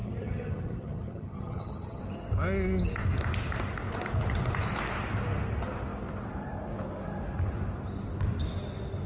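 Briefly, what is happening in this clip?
Basketball dribbled on a hardwood gym floor during play, short knocks coming steadily throughout, with players' shouts ringing in the large hall and loudest a few times.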